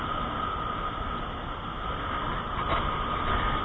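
Steady low background hiss with a faint, even high hum, and no distinct handling sounds.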